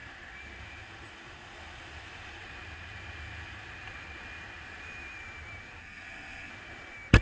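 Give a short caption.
Steady rush of air over the camera microphone in flight under a tandem paraglider.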